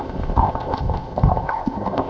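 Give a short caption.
Muffled underwater gurgling and sloshing of water, with many irregular low thumps, as heard with the microphone below the surface.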